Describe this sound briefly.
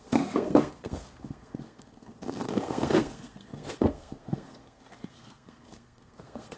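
Cardboard box being handled and opened by hand: irregular scraping and rubbing of the cardboard with a few sharp clicks and taps.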